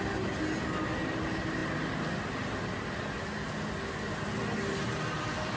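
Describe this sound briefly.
Steady low rumbling background noise with a few faint tones and no distinct events.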